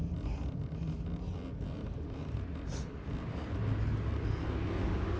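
Low wind rumble and road noise on the microphone of a camera riding on a road bike. A brief hiss comes about two and a half seconds in.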